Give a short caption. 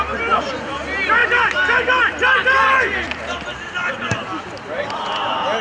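Players and spectators shouting and calling to one another across an outdoor Australian rules football ground during open play, many voices overlapping throughout, with a few short thuds of the ball being kicked or handled.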